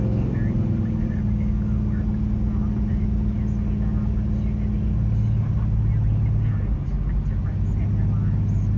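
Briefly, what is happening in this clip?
The big-block V8 of a 1970 Chevelle SS 454, heard from inside the car while driving.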